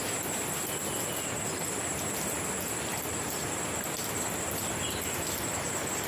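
Steady high-pitched insect chorus, crickets or similar insects buzzing without a break, over a faint even hiss.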